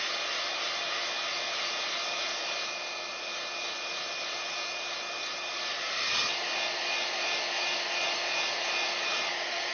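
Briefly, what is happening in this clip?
Handheld iTeraCare wand running, its fan blowing warm air in a steady rush with a constant whine.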